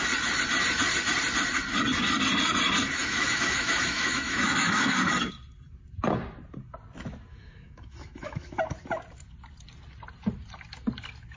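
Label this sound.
lapping plate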